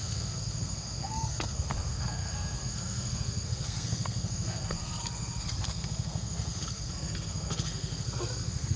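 Insects droning steadily at two high pitches, under a low rumble that grows louder near the end, with a few faint clicks and short chirps.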